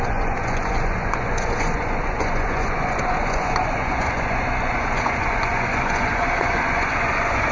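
Steady, low outdoor background noise with a few faint clicks scattered through it.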